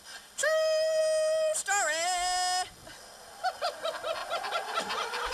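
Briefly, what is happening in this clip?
A long siren-like wail played through a small radio's speaker.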